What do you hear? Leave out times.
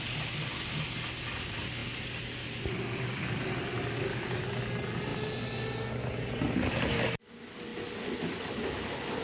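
N gauge model Eurostar running along the layout's track: a steady hissing whir with fine rattling wheel noise.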